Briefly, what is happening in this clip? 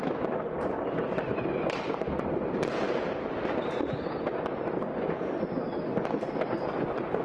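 Citywide New Year's Eve fireworks: an unbroken crackle and banging of many firecrackers and rockets, most of them far off and blending into one dense din. Short rocket whistles rise out of it now and then.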